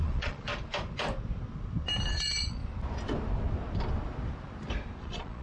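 Metal tools and parts being handled at an ATV's stripped rear hub: a quick run of sharp clicks and knocks, then a metal piece ringing for about half a second some two seconds in, followed by a few scattered lighter clicks.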